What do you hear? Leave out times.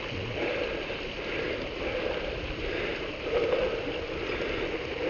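Mountain bike rolling along a dirt singletrack, heard on the rider's action camera: steady rumble of tyres on the trail and wind on the microphone.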